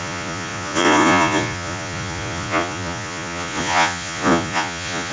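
A metal spatula strikes a kadai with a sharp ringing clang about half a second in, then scrapes and clinks against the pan while stirring grated carrot and leafy greens. A faint steady sizzle of the vegetables frying runs underneath.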